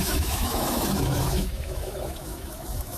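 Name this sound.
garden hose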